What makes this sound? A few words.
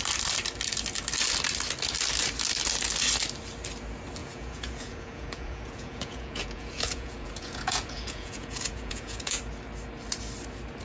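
plastic wrapping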